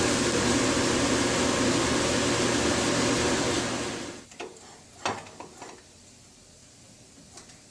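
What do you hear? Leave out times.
A turning tool cutting the inside of a spinning Siberian elm and red epoxy resin bowl on a wood lathe.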